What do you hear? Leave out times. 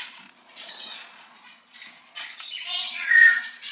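Cockatiel chick making repeated raspy, chattering calls while being offered food.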